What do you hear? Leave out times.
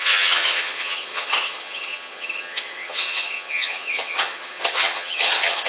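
Metal scoop digging into and tipping potting soil into plastic plant pots, a grainy scraping rustle in a few bursts.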